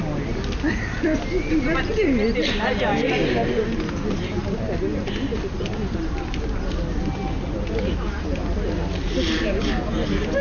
Perugia, Italia - people chilling on the grass
bells, people speaking, birds
[XY: smk-h8k -> fr2le]
Perugia, Italy